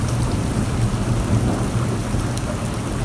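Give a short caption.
Thunderstorm: steady rain falling, with thunder rumbling.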